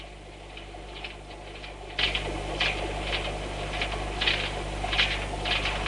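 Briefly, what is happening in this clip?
Electric Underground train passing at track level: wheels click over the rail joints in a quickening rhythm as it comes close.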